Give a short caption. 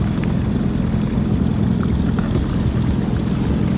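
Personal watercraft (WaveRunner) engine running steadily under way.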